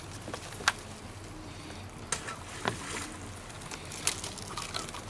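Crabs being handled out of a ring net on wooden pier boards: about half a dozen sharp clicks and taps of shell and net against the deck, over a steady low hum.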